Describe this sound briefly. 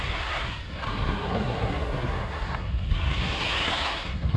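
Skis carving down groomed snow with wind rushing over the microphone.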